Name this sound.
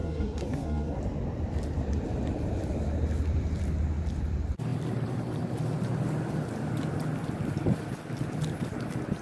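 car engine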